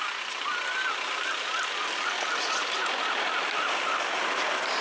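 Level crossing audible warning alarm warbling in a quick, even repeating pattern, faint behind a steady background hiss that slowly grows louder; the warble stops about a second before the end.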